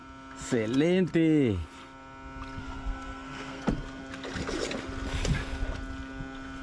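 A boat's outboard motor running at a steady speed, a constant drone with a wash of noise over it, and a single knock about three and a half seconds in.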